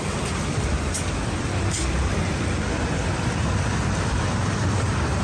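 Steady low rumble of outdoor street noise, traffic and wind, with two short faint ticks about a second and one and a half seconds in.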